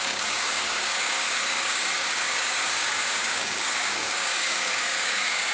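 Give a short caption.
Sea-Doo 3D's two-stroke engine running steadily at low speed, heard close up in the open engine bay.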